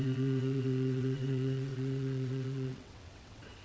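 A woman's voice holding the closing hummed 'mmm' of a chanted Om (Aum), one steady note that stops about three seconds in.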